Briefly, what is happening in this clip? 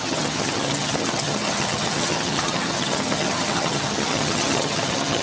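Heavy downpour.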